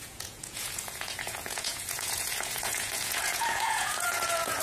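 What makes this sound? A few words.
frying fish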